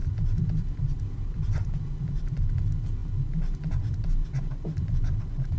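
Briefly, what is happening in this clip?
Stylus writing on a drawing tablet: a steady low scratching with scattered light taps as the strokes are made.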